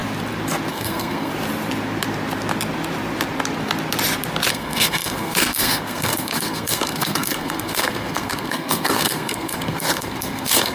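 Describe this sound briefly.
Stiff clear plastic blister pack of a padlock being handled and pried open.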